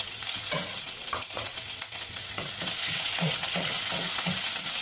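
Sliced onions and green chillies sizzling in hot oil in a stainless steel kadai, with a steady hiss, while a wooden spatula stirs them, scraping and knocking against the pan in a series of short strokes.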